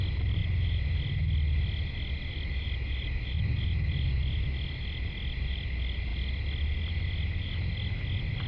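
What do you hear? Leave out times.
Night-time insect chorus of crickets and katydids.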